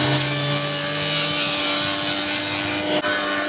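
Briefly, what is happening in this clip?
Table saw running with a steady hum and ripping wood lengthwise.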